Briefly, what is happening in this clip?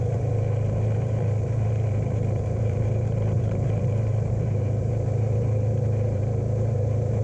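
John Deere lawn tractor engine running at a steady speed while driving across the lawn towing a sprayer, a constant low drone with no change in pitch.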